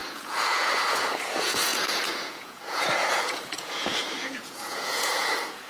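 A hiker breathing hard through the nose and mouth on a steep uphill climb, with several separate breaths about a second apart. A couple of sharp clicks about two seconds in.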